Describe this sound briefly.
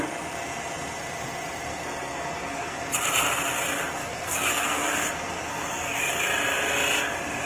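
Turning tool cutting maple spinning on a wood lathe, in a series of short, irregular shaving strokes, with the faint hum of the lathe underneath.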